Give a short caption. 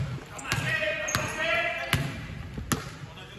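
Basketball bouncing on a wooden gym court with sharp knocks through the play, under voices calling out during a game.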